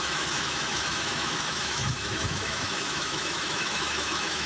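Boom truck engine idling steadily with a pulsing low hum while its crane holds a lifted vehicle cab. Two short low knocks come about two seconds in.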